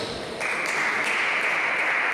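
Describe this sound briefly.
Light clicks and taps of a table tennis ball.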